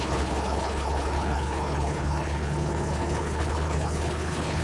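1919 Pierce-Arrow Model 51's three-block six-cylinder dual-valve 525 cubic-inch engine running under way, pulling the car along the road, its pitch rising slowly as the car gathers speed.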